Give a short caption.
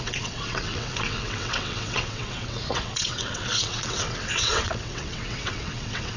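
Close-miked biting and chewing of KFC fried chicken: crunches of the breaded coating and wet mouth sounds.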